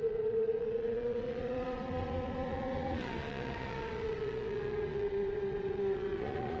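Sport motorcycle engine at high revs on track, heard from on board: the note climbs for about three seconds, drops sharply about halfway through, then falls away slowly, with another change near the end.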